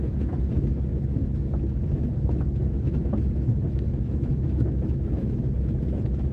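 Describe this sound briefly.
Car engine running with tyre and road noise, heard from inside the cabin while driving steadily along an unpaved road: a continuous low drone.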